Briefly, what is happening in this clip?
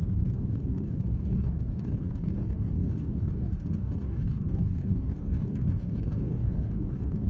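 Jet airliner cabin noise during the takeoff roll and liftoff: a loud, steady low rumble of the engines at takeoff power and the wheels on the runway, heard from inside the cabin.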